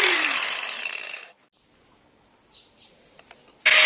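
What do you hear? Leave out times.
Bosch angle grinder grinding the steel blade of an old knife, a steady high grinding with a held motor tone.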